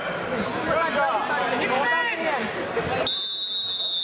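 Voices shouting encouragement at a wrestling match in a gym. About three seconds in, the voices give way to a steady high-pitched tone lasting about a second.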